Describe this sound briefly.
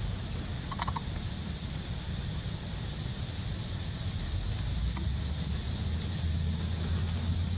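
Steady high-pitched drone of insects, held unbroken, over a low rumble, with a few faint clicks scattered through it.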